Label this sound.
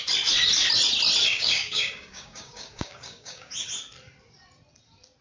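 bird flock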